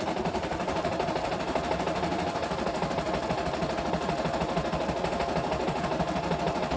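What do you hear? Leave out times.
CNY E960 computerised embroidery machine stitching a design: a rapid, steady clatter of needle strokes.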